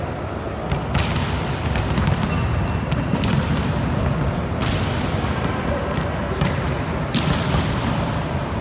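A volleyball being slapped and bounced on the court, heard as a series of sharp single smacks one to two seconds apart, over the steady background noise of a sports hall.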